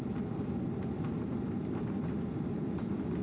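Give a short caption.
Steady cabin noise of a Boeing 737-800 climbing, heard from a seat behind the wing: its CFM56-7B engines at climb thrust and air rushing past the fuselage make an even low roar, with a faint steady hum above it.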